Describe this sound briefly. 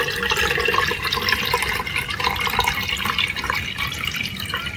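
Dashi stock trickling and dripping as it is poured through a paper-towel-lined metal sieve into a plastic jug.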